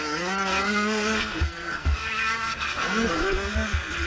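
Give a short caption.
Kawasaki KX85 two-stroke motocross bike engine racing hard, its pitch climbing and dropping again and again with throttle and gear changes.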